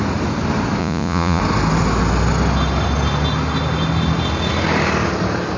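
Street traffic: motor vehicle engines running close by, a steady low hum over road noise.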